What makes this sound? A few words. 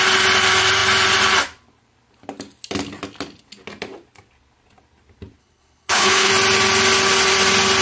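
drill press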